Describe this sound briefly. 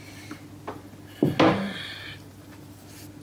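Wooden rolling pin knocking against the countertop in a few sharp taps while roti dough is rolled out.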